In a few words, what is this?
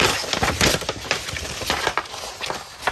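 paper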